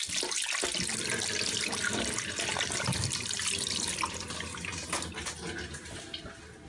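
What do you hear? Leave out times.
Water running from the spigot of a 2.5-gallon plastic water jug and splashing into a stainless steel sink, used for hand washing.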